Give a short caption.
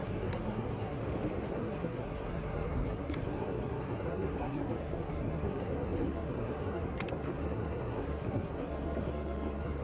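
Steady road noise inside a moving car: tyres running on wet pavement over a low engine and cabin hum.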